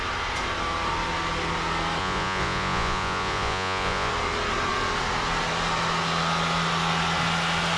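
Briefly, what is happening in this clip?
Urban street ambience with a steady wash of traffic noise.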